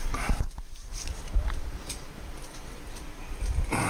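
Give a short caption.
Handling noise: rubbing and knocking of a 3D-printed plastic gauntlet being fitted onto a forearm while the recording device is moved about.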